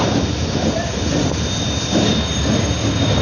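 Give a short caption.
Diesel-electric locomotive drawing a passenger train slowly into a station platform: a steady low engine drone with scattered wheel clicks over the rail joints.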